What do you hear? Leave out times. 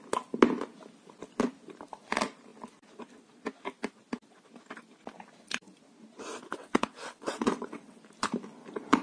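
Close-up mouth sounds of a person biting and chewing a sticky chocolate cream, with many irregular wet clicks and smacks throughout.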